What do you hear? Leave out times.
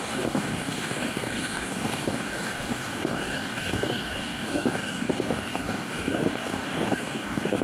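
Electric motor of an HPI Wheely King radio-controlled truck running as it drives and plows through snow: a thin, steady whine over a noisy bed, with scattered short crunches and clicks throughout.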